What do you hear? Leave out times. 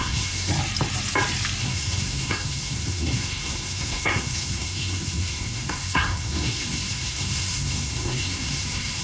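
Minced garlic frying in hot olive oil in a stainless steel sauté pan, stirred with a wooden spatula.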